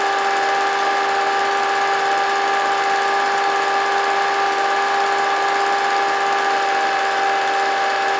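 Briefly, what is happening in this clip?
Vintage film projector running: a steady motor whine that holds one pitch, over a hiss.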